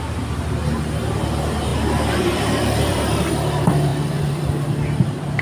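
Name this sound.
vehicle engine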